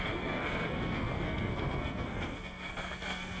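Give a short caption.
Wind rushing over a helmet-mounted camera microphone while water skiing, under the steady drone of the tow boat's engine.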